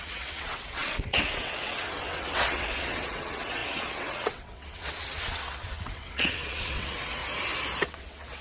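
Coil gun spraying foaming coil cleaner onto a condenser coil in two long hissing blasts, the first about a second in and lasting about three seconds, the second shorter, near the end.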